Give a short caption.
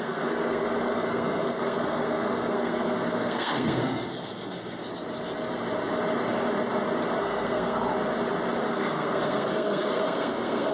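A ship's deck gun firing single rounds.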